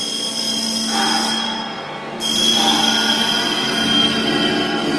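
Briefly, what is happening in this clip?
Abrasive grinding disc of a Clansman Dynamics G30P manipulator grinder grinding a track shoe: a loud, steady, high-pitched squeal over a low hum.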